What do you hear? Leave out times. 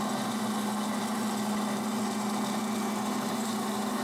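DoAll TF 14 band saw running with no cut under way: a steady machine hum with a strong low note and a fainter high whine that hold even throughout.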